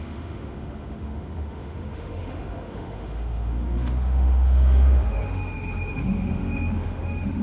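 Road traffic: a vehicle's low rumble swelling as it passes close, loudest about four and a half seconds in, followed by a thin high squeal lasting a couple of seconds.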